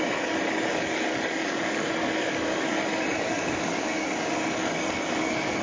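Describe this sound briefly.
High-speed countertop blender running continuously, puréeing cooked potato, carrot and other vegetables with a little water into a thick, smooth sauce.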